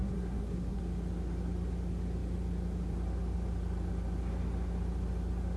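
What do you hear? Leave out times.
Steady low hum of a Mercedes W247 running, heard inside its cabin.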